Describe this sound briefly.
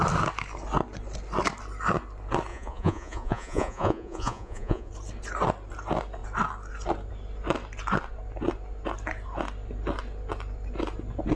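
Crunching and chewing of a block of purple frozen crushed ice, picked up close on a clip-on microphone. The sound is a dense run of sharp crackling clicks.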